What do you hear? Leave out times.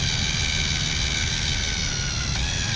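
Lego Mindstorms NXT motors whining through the crane's gears as it hoists a load and moves its arm, starting and stopping several times.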